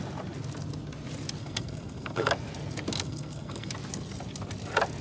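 Wet gill net being hauled by hand into a wooden boat, water dripping and pattering off the mesh with scattered small splashes and knocks, loudest about two seconds in and again near the end. A steady low motor hum runs underneath.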